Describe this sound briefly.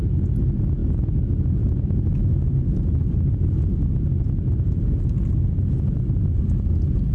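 Car being driven, heard as a steady low rumble of engine and tyre noise.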